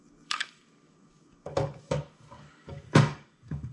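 Hard plastic knocking and clunking on a wooden tabletop as the filament dryer's clear plastic housing and its power adapter are handled and set down: a sharp click about half a second in, then several thuds, the loudest a little past three seconds.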